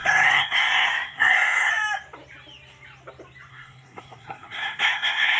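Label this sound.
rooster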